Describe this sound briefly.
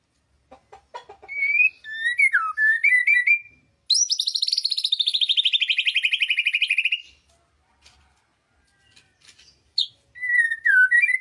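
White-rumped shama (murai batu) singing in separate phrases with pauses between them.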